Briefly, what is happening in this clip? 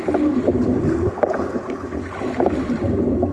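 Wind buffeting the camera microphone and water splashing around a kayak on the sea, an uneven rumbling noise.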